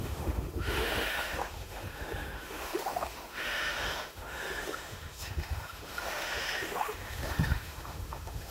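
Small wavelets lapping and washing over a pebbly shore, a soft wash every two or three seconds. Wind rumbles on the microphone underneath.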